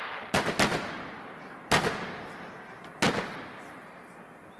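Aerial firework shells bursting: four sharp bangs, two in quick succession about half a second in, one near two seconds and one just after three seconds, each followed by a rolling echo that dies away.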